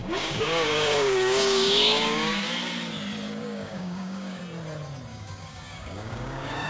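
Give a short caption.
Rally car engine at full throttle on a night stage.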